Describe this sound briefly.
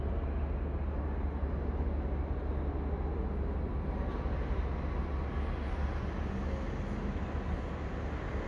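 Buses' diesel engines running and moving through a busy bus station: a steady, loud rumble of engines and traffic.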